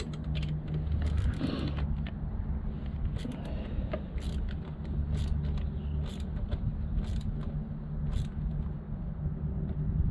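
A hand socket ratchet clicks rapidly as bolts are worked for a couple of seconds, then scattered metallic clicks and taps follow as parts are handled. A steady low background rumble runs underneath.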